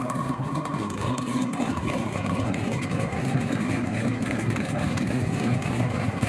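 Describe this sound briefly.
Twin-turbocharged 4.6-litre two-valve V8 of a 2002 Mustang with twin PTE 6466 turbos, running loudly.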